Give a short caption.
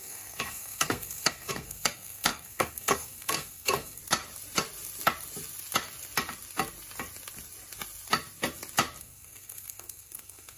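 Minced garlic sizzling in hot oil in a stainless steel skillet, sautéing, while a slotted metal spatula stirs it and scrapes and clicks against the pan bottom in repeated sharp, irregular clicks.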